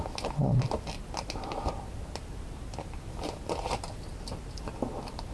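Clear plastic packaging bag crinkling and rustling as it is handled, with scattered small crackles and clicks.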